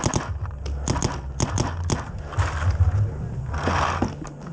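Paintball markers firing: a rapid string of four or five shots, then more scattered shots over the next couple of seconds, a short lull, and a few more shots near the end.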